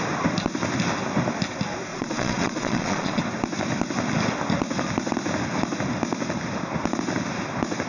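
Fireworks display: many sharp bangs and pops at irregular intervals, a few each second, over a steady background noise.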